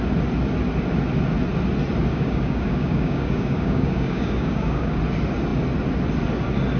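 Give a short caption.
Steady low mechanical hum of a rolled-ice-cream cold plate's refrigeration unit running, keeping the frosted steel pan frozen.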